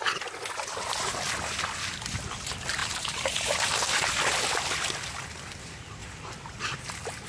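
A German Shepherd and a Blue Bay Shepherd splashing and running through shallow river water at the shoreline as they play. The splashes come as a busy jumble and are loudest about three and a half seconds in, when one dog leaps through the water, then they thin out.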